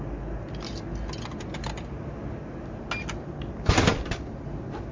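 Scattered light clicks and ticks, with one louder short burst of noise a little past three and a half seconds in.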